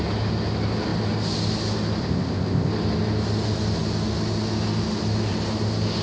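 Steady, loud hum of shop machinery: an even low drone with a hiss over it.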